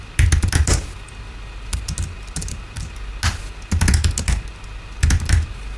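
Computer keyboard typing: short, irregular bursts of keystrokes with pauses between them.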